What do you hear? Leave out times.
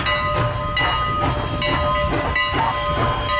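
Steam locomotive and its passenger coaches rolling slowly past at close range, with a low rumble and repeated wheel clicks over the rail joints.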